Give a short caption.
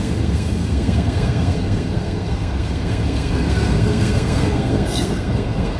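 Diesel-hauled passenger train passing close by.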